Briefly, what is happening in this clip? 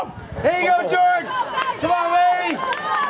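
Spectators yelling encouragement at a youth football run play: three long, drawn-out, high-pitched shouts, one after another, over outdoor crowd noise.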